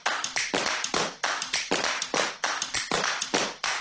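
A rapid run of sharp percussive hits, about six a second in an uneven rhythm, starting suddenly out of silence.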